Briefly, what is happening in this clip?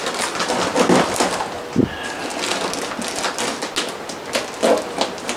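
A cardboard box being cut open: a blade scraping and slicing through packing tape, tape tearing, and the cardboard flaps and packing crinkling as they are pulled open. The sound comes as many short, irregular scratches and snaps.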